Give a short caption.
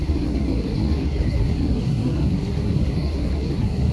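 Airbus A321 cabin noise while the airliner rolls slowly on the ground: a steady low rumble from the engines and airframe, with a faint steady high whine over it.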